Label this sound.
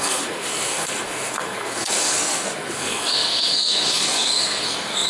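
bird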